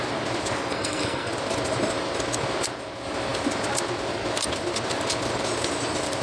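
Small sharp clicks and taps of a flat print-head ribbon cable being handled and fitted into the metal frame of an Epson TM-U220 printer mechanism, the sharpest about two and a half and four and a half seconds in, over a steady background hum.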